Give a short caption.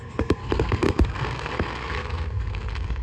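Fireworks display: aerial shells bursting in quick volleys of sharp bangs and crackles over a steady low rumble.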